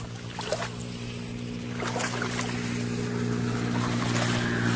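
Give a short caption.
Water splashing and sloshing in irregular strokes as a person wades through shallow muddy water, over a steady low engine hum.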